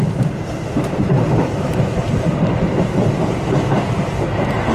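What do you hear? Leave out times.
Seibu 2000 series electric train running, heard from inside the driver's cab: a steady rumble with irregular clicks and knocks as the wheels cross rail joints and points.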